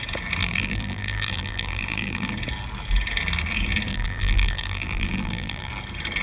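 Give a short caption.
Small rod-turning motor slowly spinning a fishing rod in its chuck.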